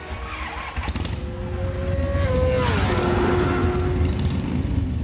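Motorcycle engine sound in a logo sting: a sharp hit about a second in, then the engine rises in pitch and drops sharply about three seconds in, like a bike passing by.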